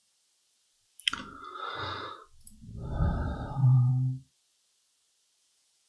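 A man sighing: a breathy exhale of about three seconds that ends in a brief low hum, with a sharp click just before it.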